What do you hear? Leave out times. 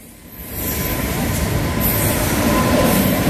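Freight train, led by an electric locomotive, running along the platform: a loud, steady rumble of wagon wheels on the rails, with a thin steady whine and faint brief squeals.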